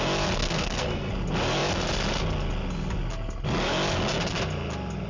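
Mercedes-AMG C63 (W205) twin-turbo 4.0-litre V8, fitted with downpipes and a stage 2 tune, revved hard three times while stationary, the exhaust note rising and falling with each rev.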